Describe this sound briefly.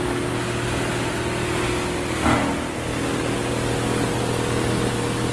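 SWP series plastic crusher (granulator) running: a steady motor hum under a dense grinding noise.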